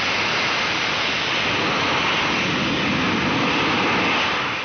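Bang fai rocket motor firing at launch: a loud, steady rushing noise of burning black-powder propellant that drops away sharply at the very end.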